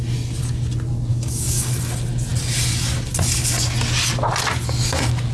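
Paper rustling as washi sticker strips are handled and a disc-bound planner page is turned, with a few sharp clicks and crinkles about three and a half to five and a half seconds in. A steady low hum runs underneath.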